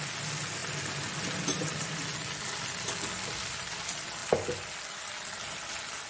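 Elephant apple (outenga) slices sizzling as they fry in hot oil in a kadai, stirred with a metal spatula. A single sharp knock about four and a half seconds in.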